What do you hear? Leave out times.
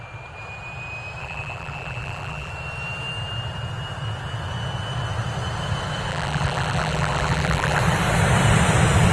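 Boeing 737 jet engines spooling up as the airliner accelerates down the runway from a standstill: a thin whine rising slowly in pitch over a rushing noise that grows steadily louder.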